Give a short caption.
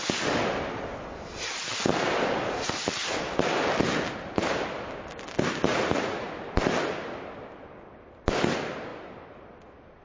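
Weco Heavy Metal Reloaded firework battery firing shot after shot, some two dozen in all.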